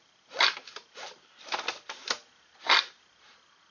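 Push-mower engine's recoil starter rope pulled in about five quick, short strokes, a brief rasp each time, turning the crankshaft over to check it for wobble after straightening.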